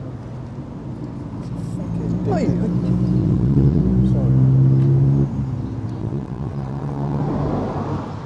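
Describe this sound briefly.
A motor vehicle's engine running with a steady hum in outdoor street ambience.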